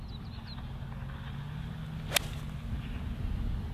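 A golf iron striking the ball in a full swing: one sharp, short click a little over two seconds in.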